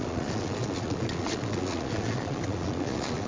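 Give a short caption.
Gloved hands handling a rubber coolant hose under the engine: faint rustles and small clicks over a steady low hum.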